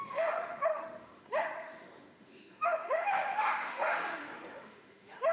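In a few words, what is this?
dog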